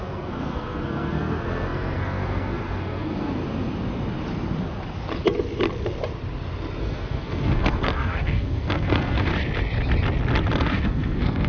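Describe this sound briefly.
Wind buffeting the microphone and street traffic noise heard from a moving bicycle.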